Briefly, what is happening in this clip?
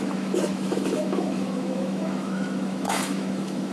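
Metal spatula scraping and clinking against a metal cooking pan and an aluminium cake tin as crumbly roasted gram-flour mixture is scooped into the tin. There are several short scrapes and clinks.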